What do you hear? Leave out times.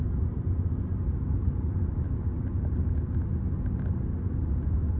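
Steady low rumble of road and engine noise heard from inside a moving car.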